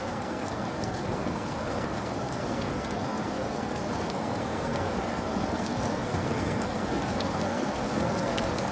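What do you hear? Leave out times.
Shallow stream flowing over a gravel bed.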